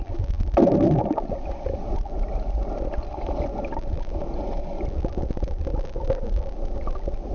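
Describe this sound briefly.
Muffled underwater sound picked up by a submerged camera: a steady low rumble of moving water with gurgling and a faint steady hum.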